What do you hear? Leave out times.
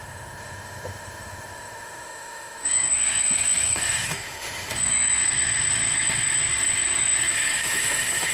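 Radio-controlled model hydraulic excavator working.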